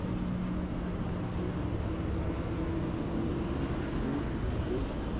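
Steady city street traffic noise, with vehicle engines running and a low hum underneath.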